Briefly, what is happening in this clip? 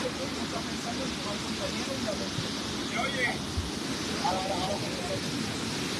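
Steady rush of surf and wind on an open beach, with many people chattering faintly in the background.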